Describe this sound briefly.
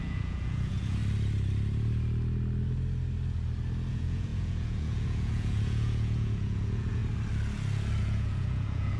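Several large touring motorcycles riding slowly around cones, their engines rising and falling in pitch as they pass close by and pull away, over a constant low rumble.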